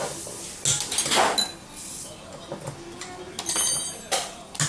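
Tableware being handled on a table: dishes and cutlery knocking and clinking several times. One clink near the middle rings briefly.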